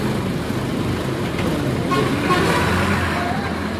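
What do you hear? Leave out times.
Bus engines and heavy road traffic heard from a moving bus's open doorway, with vehicle horns.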